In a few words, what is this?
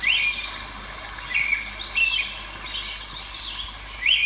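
birds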